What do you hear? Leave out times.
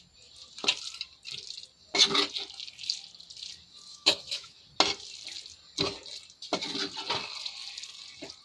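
Grated-carrot halwa with mawa being stirred in a pan: a spoon scraping and clicking against the pan in an irregular run of short strokes over a soft hiss.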